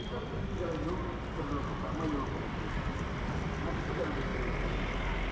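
Street ambience: steady road traffic with indistinct voices of people nearby. A vehicle engine grows louder in the second half.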